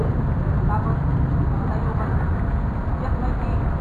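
Steady low rumble with faint voices now and then.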